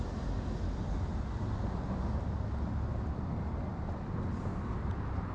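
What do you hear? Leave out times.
Street traffic: cars passing along a city avenue, a steady wash of road noise with a low rumble.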